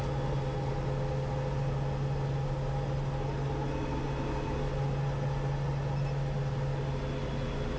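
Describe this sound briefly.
Combine harvester running steadily while harvesting barley at slow speed: a continuous engine and threshing drone with a deep hum.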